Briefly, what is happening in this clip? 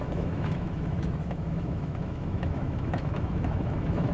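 Truck driving on a dirt road, heard from inside the cab: a steady low rumble of engine and tyres with scattered clicks and rattles.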